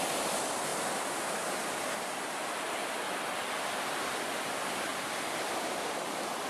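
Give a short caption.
Ocean surf breaking and washing up the beach: a steady, loud rush of water noise.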